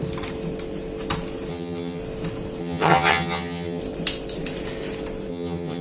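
Pizza cutter wheel rolling through a thin seasoned tortilla on a parchment-lined metal baking tray, giving light scrapes and scattered clicks, with one sharper click about two and a half seconds in.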